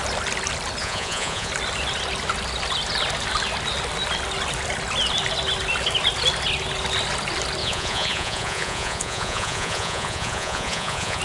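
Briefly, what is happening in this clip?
Steady trickling, running water like a small stream, with scattered high chirps over it.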